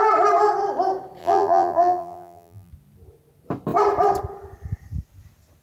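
German Shepherd barking next door: a run of barks, then a second burst of barks about four seconds in, with a few low knocks near the end.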